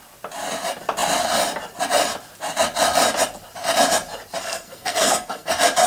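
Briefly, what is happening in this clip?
Hand carving of a wooden boat hull.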